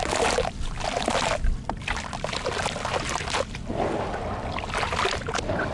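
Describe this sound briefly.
Muddy water sloshing and trickling in a plastic tub as soaked sand-cement clumps are squeezed and crumbled by hand, in irregular splashy bursts.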